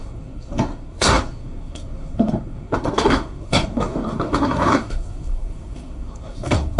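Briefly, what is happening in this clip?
Irregular knocks and clicks, like light household objects or a bowl being handled.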